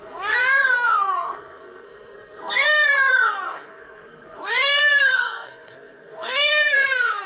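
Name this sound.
kitten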